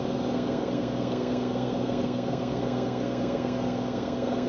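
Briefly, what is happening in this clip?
Cirrus SR22T's turbocharged six-cylinder piston engine and propeller droning steadily in flight, heard inside the cabin. The pitch and loudness hold even throughout.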